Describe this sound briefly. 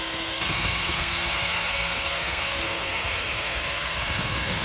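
A small power tool running with a steady high whine and hiss.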